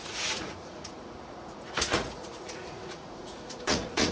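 Knocks and clunks of a vinyl double-pane window sash being handled and stood upright on a cardboard-covered table. A short brushing rustle comes just after the start, a single knock about two seconds in, and several sharp knocks in quick succession near the end.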